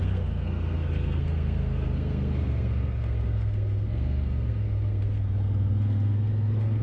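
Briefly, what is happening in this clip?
Off-road vehicle's engine running while driving, a steady low drone whose pitch dips and rises a little with the throttle.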